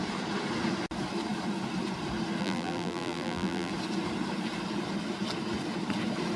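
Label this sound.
drone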